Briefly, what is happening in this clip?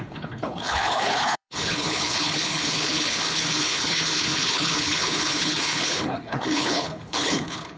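A big-game fishing reel working against a hooked shark.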